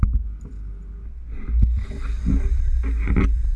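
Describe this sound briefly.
Low wind rumble on the microphone and water washing around a sportfishing boat in rough seas.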